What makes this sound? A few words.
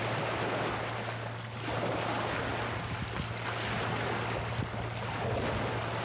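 waves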